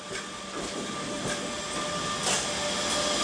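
DB Regio class 425 electric multiple unit running in alongside the platform, a steady whine over the rumble of its wheels, with a few clicks, growing louder as it comes alongside.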